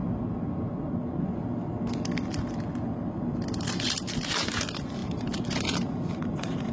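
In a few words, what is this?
booster pack wrapper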